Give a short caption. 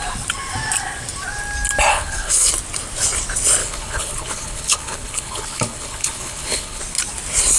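Close mouth sounds of a man eating rice and boiled carabao skin with his hands: wet lip smacks and chewing clicks throughout.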